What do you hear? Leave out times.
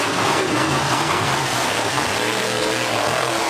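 Mega truck engine revving hard, its pitch climbing and dropping repeatedly as the throttle is worked.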